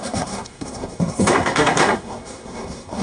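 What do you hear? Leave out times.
A pencil scratching faintly on paper in several short strokes, drawing fine lines over dry pastel.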